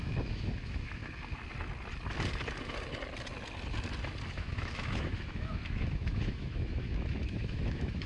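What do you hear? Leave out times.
Wind buffeting the microphone and a mountain bike's tyres rolling over dirt and rocks on a fast descent, with frequent knocks and rattles from the bike over rough ground.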